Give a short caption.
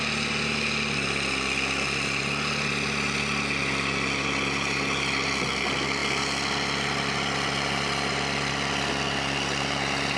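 Diesel engine of a 1991 Dresser TD8G-LT crawler dozer running steadily as the machine drives slowly, with a high whine over it that drifts gently in pitch.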